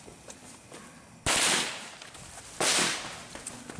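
Two loud firecracker bangs a little over a second apart, each trailing off in a short echo.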